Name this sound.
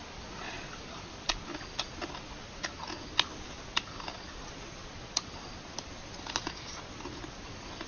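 chewing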